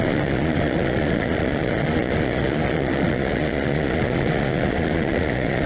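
Steady rushing of a fast, churned-up mountain river: an even roar that neither rises nor falls.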